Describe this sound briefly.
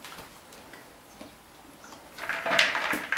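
A horse nudging a plastic treat ball with its muzzle across a rubber stable mat.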